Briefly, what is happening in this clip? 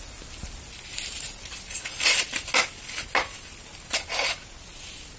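Roti being torn apart by hand over a stainless steel plate: soft crackly tearing and rustling in short spells.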